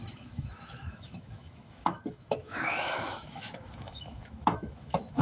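Scattered light clicks, taps and scraping as hands work on the metal fittings and bolts of a car's AC compressor from underneath, with two short rustling noises, one about halfway through and one near the end.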